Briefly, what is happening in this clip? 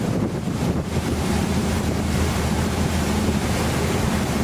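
Boat engine droning steadily underway, mixed with water washing past the hull and wind gusting on the microphone.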